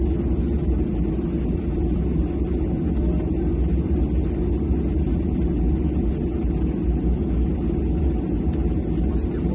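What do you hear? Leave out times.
Steady low rumble inside a parked airliner's cabin while a deicing truck sprays the wing.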